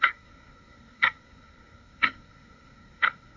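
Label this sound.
ticking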